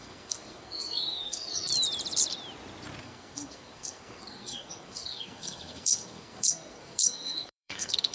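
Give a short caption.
Songbirds chirping: sharp high chirps and short falling whistles in irregular clusters.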